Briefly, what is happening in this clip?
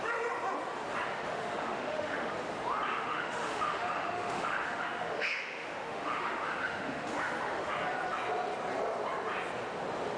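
Dogs barking and yipping over and over, many short barks overlapping, over the steady chatter of a crowd.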